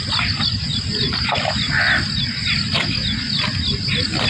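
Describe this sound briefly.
Outdoor rural ambience: a steady high insect chirring.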